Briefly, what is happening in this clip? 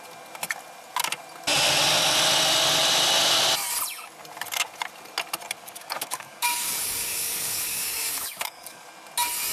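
DeWalt miter saw running in several separate runs while crosscutting cypress boards.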